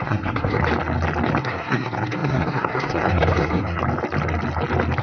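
Pot of fish-head stew simmering, the sauce bubbling with a steady rush of fine pops and crackles over a low steady hum.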